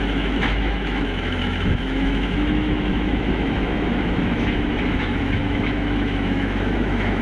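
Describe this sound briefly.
Hitachi EX60 excavator's diesel engine running under hydraulic load, its pitch rising and dipping as it digs and swings clay. A few sharp knocks cut through.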